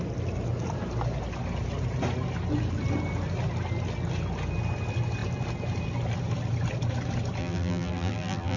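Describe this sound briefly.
Water bubbling and trickling in aerated live-seafood tanks, over a steady low hum.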